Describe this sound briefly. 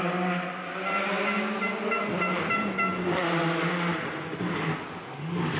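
Skoda Fabia R5 rally car's 1.6-litre turbocharged four-cylinder engine running hard on a stage, its pitch rising and dropping back several times with gear changes.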